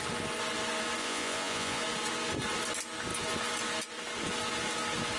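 Steady mechanical hum, like a running shop fan, with a few light knocks and clicks as a metal bracket and its bolts are handled near the start and again about two and a half seconds in.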